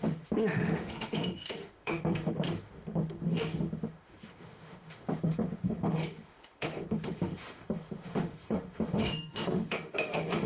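Irregular metallic clicks and clanks from a wrench turning the screw of a C-frame bushing press, pressing a bushing into a steel lower control arm. The clinks come thickest near the end.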